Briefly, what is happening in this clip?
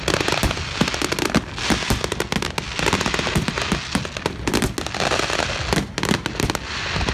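Fireworks finale: dense, almost continuous bangs and crackling of aerial shells going off in quick succession.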